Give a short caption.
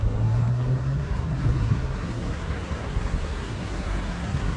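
Steady city traffic noise.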